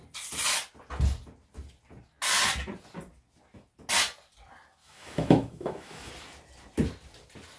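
Plastic squeeze bottle squirting shampoo onto a wet Yorkshire Terrier puppy in a bathtub: three short squirts in the first half. Then softer sounds of hands lathering the wet coat.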